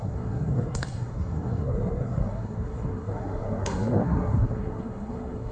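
Two sharp clicks from the tomb guards' drill, about three seconds apart, over a steady low rumble.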